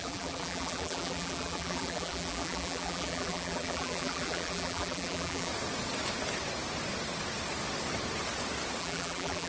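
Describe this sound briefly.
Water rushing through a breach in a beaver dam, loud and close.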